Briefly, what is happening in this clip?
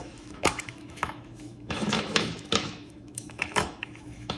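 Hollow plastic Easter eggs and wrapped Starburst candies being handled and set down on a tabletop: a string of irregular light clicks and taps, with a faint steady hum underneath.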